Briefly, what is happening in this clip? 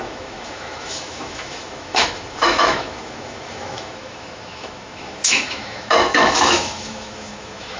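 Kitchen clatter.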